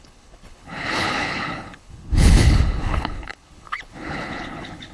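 A person breathing heavily: a breath in, then a louder sigh out about two and a half seconds in, and a softer breath near the end.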